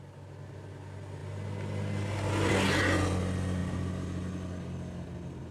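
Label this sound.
motorcycle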